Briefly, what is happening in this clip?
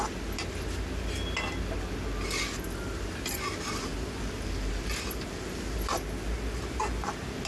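Metal spatula stirring corn kernels around a metal kadai, with irregular clinks and scrapes of metal on metal.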